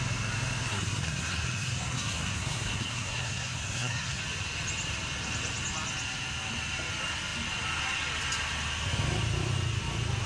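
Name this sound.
motorbike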